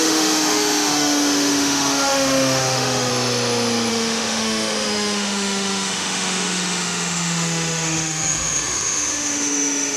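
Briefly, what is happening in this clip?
BMW M5's twin-turbo V8, Stage 2 tuned and breathing through an aftermarket Tachys exhaust, running under load on a chassis dyno.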